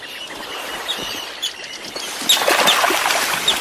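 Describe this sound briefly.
Terns calling.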